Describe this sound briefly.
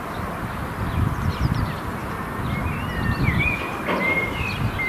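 Departing Class 43 HST fading steadily into the distance, its running noise dying away into a low rumble.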